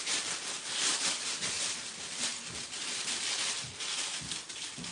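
Plastic piping bag crinkling and rustling as it is handled, with a few soft knocks about halfway through and near the end.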